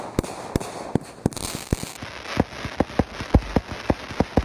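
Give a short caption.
Consumer fireworks going off.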